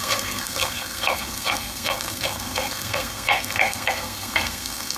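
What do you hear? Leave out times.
Knife chopping fresh cilantro on a wooden cutting board.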